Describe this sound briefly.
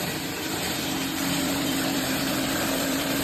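Plastic scrap grinder running with a steady motor hum while its blades chop plastic scrap fed into the hopper, making a dense crackling clatter.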